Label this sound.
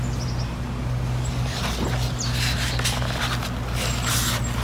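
book pages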